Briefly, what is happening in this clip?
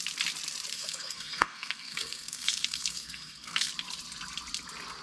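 Water running from an outdoor tap and splashing onto stone paving as a man washes under it, in uneven splashes. A steady high insect drone sounds behind it.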